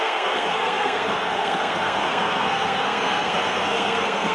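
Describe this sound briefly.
A large football crowd in a packed stadium stand: a steady, dense roar of many voices.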